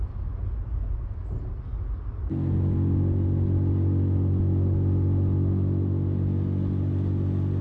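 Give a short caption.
Low rumbling noise.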